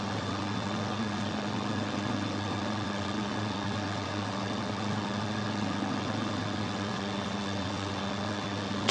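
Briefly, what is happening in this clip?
Metal lathe running steadily with a constant hum and a thin high whine, its carbide insert cutting a bar of very tough, unidentified steel, with a few short sharp clicks.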